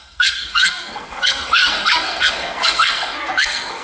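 Small dog yapping rapidly: a string of about ten short, high-pitched yaps, two to three a second, each rising sharply in pitch.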